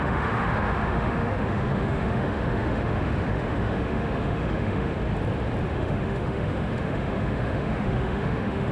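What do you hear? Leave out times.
Cabin noise of an N700-series Shinkansen running at speed through a tunnel: a loud, steady rumble and rush with a faint steady high tone.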